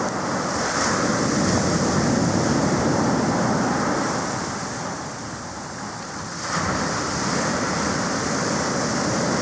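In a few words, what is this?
ocean waves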